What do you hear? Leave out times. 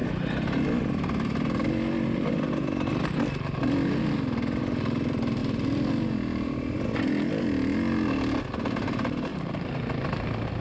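Dirt bike engine running hard on a trail ride, its pitch rising and falling as the throttle opens and closes.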